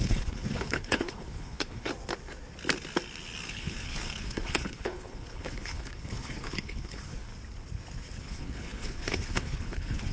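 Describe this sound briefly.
Wind buffeting a handlebar-mounted camera's microphone and the low rumble of a mountain bike's tyres on a bumpy grass course.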